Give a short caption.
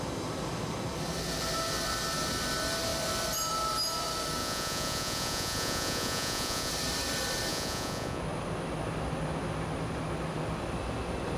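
Doosan DVF 6500 5-axis vertical machining center milling a bladed metal disc under flood coolant: a hiss of coolant spray with thin whining tones from the cutting.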